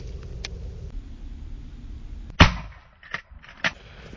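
A single close, very loud shotgun shot about two and a half seconds in, trailing off quickly. Two fainter sharp clicks follow about a second later.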